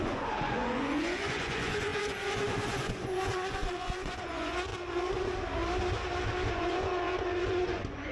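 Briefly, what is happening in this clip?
Racing car engine revving hard and held at high revs, with tyres squealing.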